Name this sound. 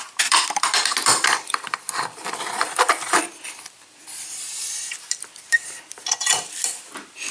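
padlock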